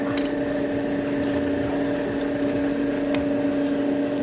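Steady mechanical hum of a small motor running at an even pitch, with a couple of faint clicks.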